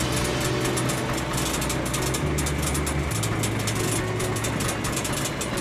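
Combine harvester working in the field: a loud, steady mechanical din of its engine and threshing and straw-spreading machinery, with a low hum that steps in pitch a couple of times midway.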